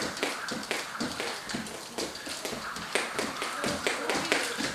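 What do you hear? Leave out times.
Two speed jump ropes whipping round and ticking on the gym floor in fast double-unders.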